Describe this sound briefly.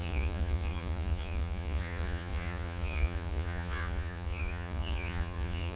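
Birds calling in short, scattered chirps and squawks over a steady low rumble.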